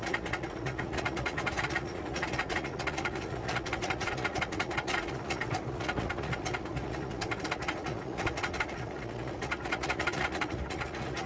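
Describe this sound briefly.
Wooden roller coaster train with PTC cars running on the track, heard from on board.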